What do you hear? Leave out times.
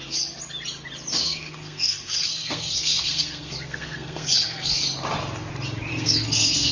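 A crowded cage of white-eyes (pleci) chirping all at once in many short, high calls, with wings fluttering as the birds flit between perches. A low steady hum sits underneath.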